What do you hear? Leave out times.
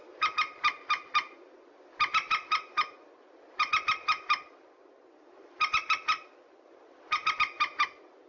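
Recorded lure call of a rice-field rail, played to draw birds to a net.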